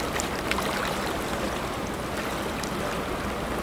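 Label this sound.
ship bow wave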